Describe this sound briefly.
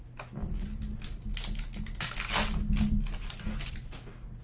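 Foil wrapper of a trading-card pack crinkling and tearing as it is opened by hand, with light clicks and rustles of the cards being handled.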